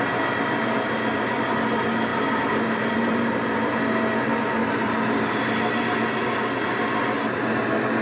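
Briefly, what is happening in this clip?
Bandsaw running steadily and cutting a block of scrap wood, with a constant motor hum and a few held tones.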